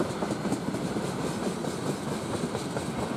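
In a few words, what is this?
freight train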